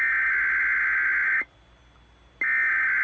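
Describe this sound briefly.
Emergency Alert System tones off an AM radio broadcast.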